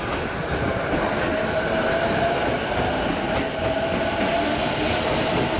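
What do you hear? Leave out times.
JR East E233-1000 series electric commuter train pulling away from the platform. Its traction motors give a whine that rises in pitch as it accelerates, over the clatter and rumble of its wheels on the rails.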